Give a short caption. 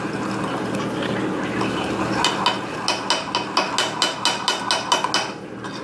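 Metal spoon stirring mug-cake batter in a ceramic mug.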